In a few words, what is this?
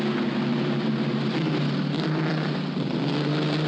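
race car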